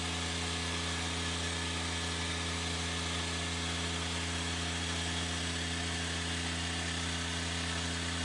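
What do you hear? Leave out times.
Self-propelled sand topdresser running at a steady speed while its rear brush spreads sand: an even, unchanging mechanical drone with a steady whine.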